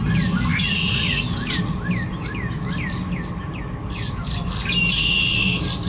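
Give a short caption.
Tree swallows twittering.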